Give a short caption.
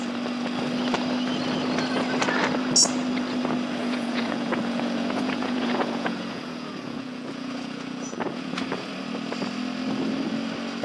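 Motorcycle engine running steadily while riding, with wind noise on the microphone.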